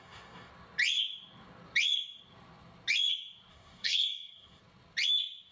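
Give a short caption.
Timneh African grey parrot whistling: seven short whistles that each sweep up in pitch.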